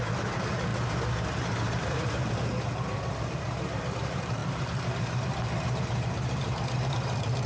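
Twin radial engines of a zebra-striped Sikorsky S-38 amphibian replica running at low taxi power as it rolls along the runway, a steady low drone.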